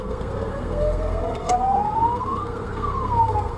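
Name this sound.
siren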